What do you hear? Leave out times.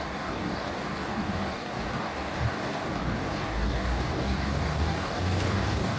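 Heavy downpour drumming on a car's roof and windscreen, heard from inside the moving car over a steady hum of road and engine noise.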